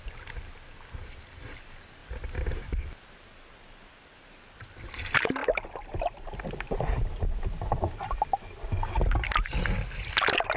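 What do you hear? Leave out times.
Sea water gurgling, rushing and splashing around a camera at or under the surface as a Greenland kayak capsizes and rolls back up. It comes in several uneven surges with a heavy low rumble and sharp splashes, with quieter spells between them.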